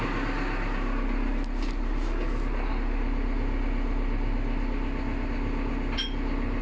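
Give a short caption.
Caterpillar backhoe loader's diesel engine running steadily at idle, heard from inside the cab.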